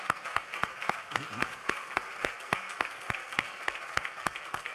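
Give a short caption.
Audience applauding, a dense steady clatter of many hands with single sharp claps standing out.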